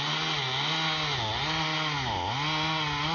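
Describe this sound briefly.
Stihl two-stroke chainsaw idling.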